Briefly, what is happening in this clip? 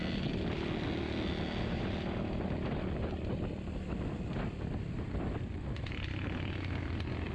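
Enduro motorcycle engine running as the bike rides along a dirt forest track, heard from on board.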